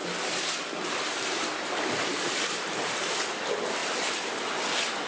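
Steady rush of flowing water in an underground river's concrete collector.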